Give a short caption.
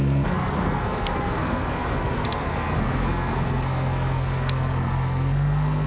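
Vehicle engine and road noise heard from inside the cabin while driving.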